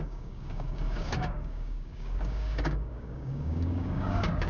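Isuzu D-Max's 3.0-litre 4JJ turbo-diesel four-cylinder running under hard driving, with a steady low drone that grows stronger about four seconds in and several short sharp sounds along the way, while stability control steps in to stop the rear wheel spinning.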